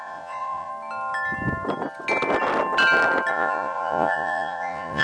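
Wind chimes ringing, many metal tones struck at irregular moments and overlapping as they ring on, with some wind noise. Just before the end, a short animal cry rises and falls in pitch.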